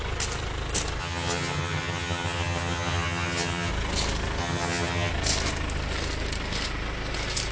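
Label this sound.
car engine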